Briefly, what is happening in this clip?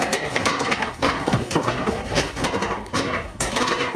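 Footsteps and irregular metal clanks and knocks as a crewman walks along the metal floor of a TEP60 diesel locomotive's engine-room passage and goes through a cab door.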